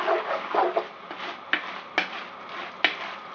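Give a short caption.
A spatula stirring minced chicken keema as it fries in a metal pot: irregular scraping against the pan with occasional sharp knocks, over the sizzle of the frying meat.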